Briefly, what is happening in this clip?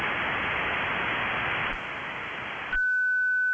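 Moonbounce (EME) echo-test cycle from an amateur radio station running WSJT echo mode.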